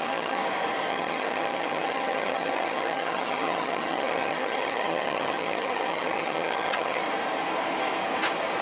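Propane hand-torch burner firing into a small firebrick forge, giving a steady, even hiss of burning gas.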